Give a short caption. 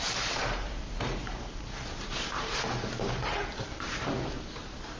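Cardboard packaging handled by hand: a white inner cardboard box sliding out of its printed sleeve box and its flap lid being opened, with scraping and rustling and a few sharp clicks.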